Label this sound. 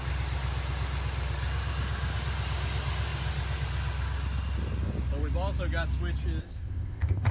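car engine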